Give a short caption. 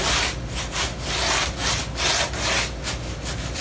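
Paintbrush bristles scrubbing back and forth over a carved, textured board, a wet brush blending still-wet brown glaze into the grain.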